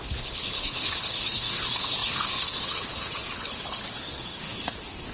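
Steady high-pitched buzz of an insect chorus, swelling a little and then slowly fading.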